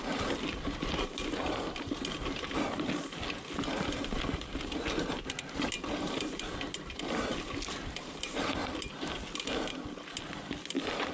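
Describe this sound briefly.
Specialized Pitch mountain bike riding over a dirt trail with rocks and leaves: steady tyre rumble, broken by frequent clicks and rattles of the chain and frame over bumps.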